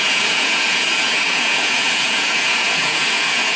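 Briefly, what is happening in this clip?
A lampworking bench torch burning with a steady, even hiss.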